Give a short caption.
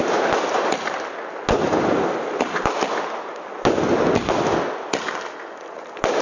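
Aerial fireworks bursting in quick, irregular succession.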